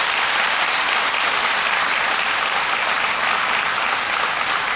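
Audience applauding steadily, the clapping of many hands blending into an even patter.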